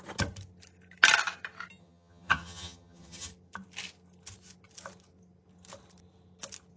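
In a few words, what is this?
knife chopping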